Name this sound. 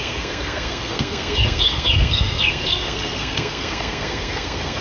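digging tool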